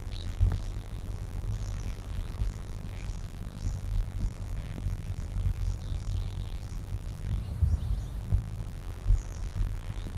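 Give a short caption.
Background ambience of small birds chirping over and over above a steady low rumble.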